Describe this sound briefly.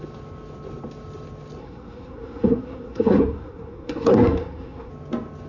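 Hand wiping and scrubbing the plastic door bins of a refrigerator with a cloth.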